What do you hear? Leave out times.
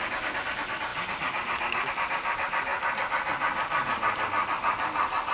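HO-scale model train running on the track: a steady mechanical whir and rattle of a small motor and wheels on rail, swelling slightly in level.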